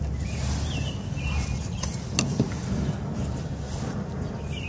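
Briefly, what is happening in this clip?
A steady low rumble with a few bird chirps.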